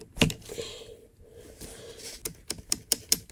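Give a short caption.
Screwdriver work on a geothermal flow center's fittings: several runs of rapid clicks, with scattered scrapes and knocks between.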